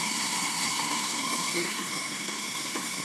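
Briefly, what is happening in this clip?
Hot water and steam blowing out under pressure through the open steam wand of a Nuovo Simonelli Oscar espresso machine into a plastic pitcher as the boiler is drained.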